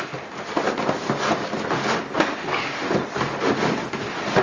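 Cardboard box and packaging insert being handled: an irregular run of rustles, scrapes and light knocks as the insert is lifted out of the open box.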